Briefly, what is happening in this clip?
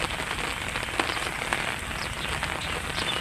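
Light rain falling steadily, a dense patter of small drops.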